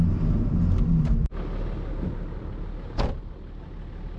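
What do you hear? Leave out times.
Toyota 80 Series Land Cruiser engine working hard as the truck pushes through deep, rutted mud.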